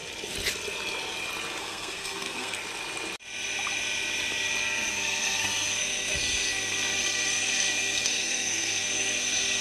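A small motor running with a steady whine and hiss. It cuts out for an instant about three seconds in and comes back louder.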